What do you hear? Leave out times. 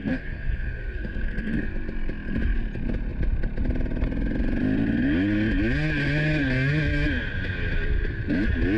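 Husqvarna 300 two-stroke dirt bike engine under way, its note rising and falling as the throttle is opened and closed.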